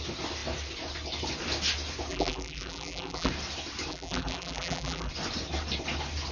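Water splashing and trickling, with irregular small clicks and splashes over a steady low hum.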